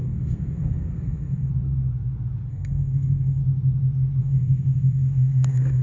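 Ford Mustang GT's V8 engine rumbling low and steady, heard from inside the cabin while the car rolls slowly in traffic; it gets a little louder about two and a half seconds in. A few sharp clicks sound near the end.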